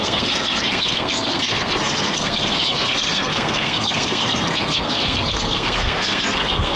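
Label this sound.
songbirds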